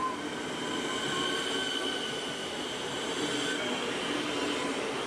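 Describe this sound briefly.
Melbourne Metro suburban electric train pulling away from a platform: its traction motors give steady high whining tones that rise gently in pitch as it gathers speed, under a swelling rumble of wheels on the rails.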